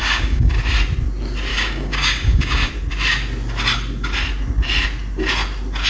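A threaded black metal sleeve being unscrewed by hand from an RTI Prophet 2 air rifle's action block: repeated short rubbing, rasping strokes of the hand and threads, about three a second, as it is turned a little at a time.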